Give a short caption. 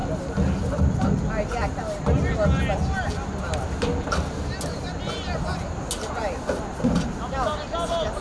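Indistinct voices of people talking around the microphone.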